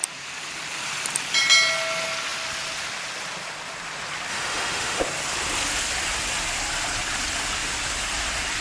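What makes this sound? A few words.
water slide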